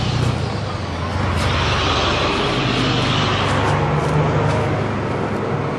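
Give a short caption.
A motor vehicle's engine running close by.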